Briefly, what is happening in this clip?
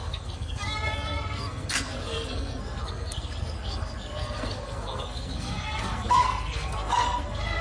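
A brood of newly hatched black-legged chicken chicks peeping constantly in many short high chirps.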